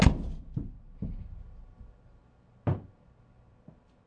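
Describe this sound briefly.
A 6-iron striking a two-piece golf ball off a hitting mat, with the ball hitting the simulator's impact screen at once.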